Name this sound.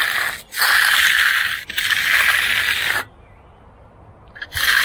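trowel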